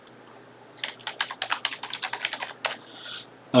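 Typing on a computer keyboard: a quick, faint run of key clicks starting about a second in and stopping shortly before the end.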